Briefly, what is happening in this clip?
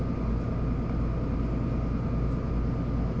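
Steady mechanical hum of a running machine: a strong low drone with a thin steady whine above it, unchanging throughout.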